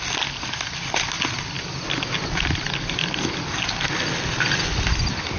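One-inch black poly drop pipe, with pump cable and safety rope, fed hand over hand down a PVC well casing as a submersible solar pump is lowered into a deep well: faint scattered scrapes and clicks of pipe and cable against the casing, with a low rumble about four and a half seconds in.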